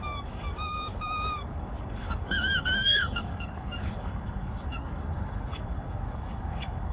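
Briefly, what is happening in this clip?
Squeaky dog toys squeaked by two boxer dogs biting down on them.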